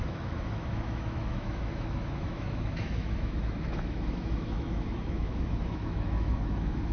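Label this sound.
car engine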